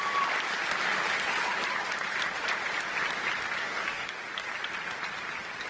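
Audience applauding, dense clapping that thins out toward the end.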